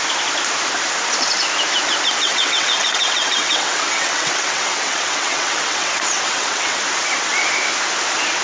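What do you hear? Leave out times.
Outdoor countryside ambience with birds chirping and singing.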